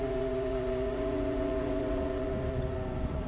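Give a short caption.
Truck-mounted hydraulic loader crane lifting a pallet of stones, its hydraulic pump driven by the running truck engine, giving a steady hum whose pitch shifts slightly a few times as the crane works.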